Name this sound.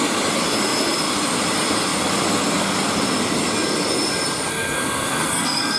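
train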